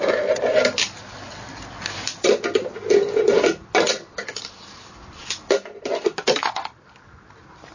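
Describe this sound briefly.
A fingerboard clattering on a plastic Tech Deck ramp: the small wheels roll with rough noise, broken by sharp clacks of the board striking the ramp.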